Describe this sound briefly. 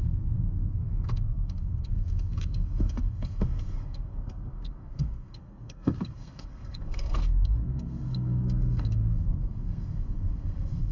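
Toyota Camry XV80 hybrid with its 2.5-litre four-cylinder, on the move: a steady low road and engine rumble. The engine note rises and falls several times.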